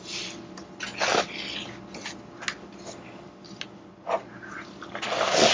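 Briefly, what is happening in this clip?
Pages of a hardcover picture book turning and rustling, with a few soft swishes and taps of the paper and cover.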